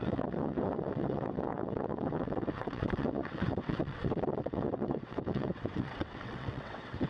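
Car driving on a rough, bumpy dirt track: tyre and road noise with irregular knocks and jolts, and wind buffeting the microphone.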